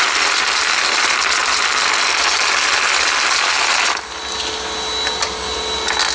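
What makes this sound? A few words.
vacuum cleaner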